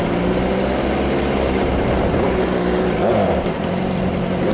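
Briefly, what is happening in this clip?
Superbike engine running at low speed in traffic.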